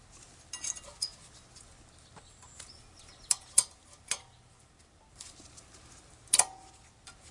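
Thin steel brake pad retaining clips clicking and snapping into a rear caliper support bracket. About half a dozen sharp metallic clicks, spread out, the loudest a double click about two-thirds of the way through with a short ring.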